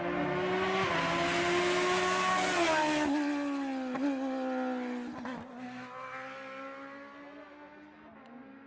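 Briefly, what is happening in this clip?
Race car engines at full throttle.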